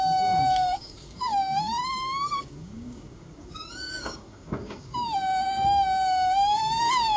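Schnauzer whining in long, high-pitched whimpers: one trails off about a second in, a shorter rising one follows, a brief squeak comes near the middle, and a long whine runs from about five seconds on.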